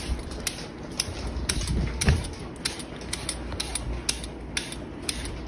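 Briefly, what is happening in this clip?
Vegetable peeler shaving ribbons off a raw carrot.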